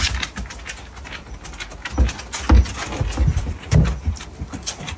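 A dog's paws thumping and claws clicking on wooden decking: a scatter of light knocks and clicks, with the heaviest thumps a little after two seconds, near three seconds and at four seconds.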